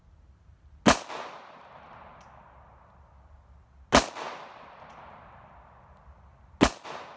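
Three 9 mm pistol shots from a Glock 19, about three seconds apart, each followed by a short echo trailing off.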